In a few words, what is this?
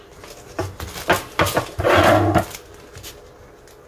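plastic bag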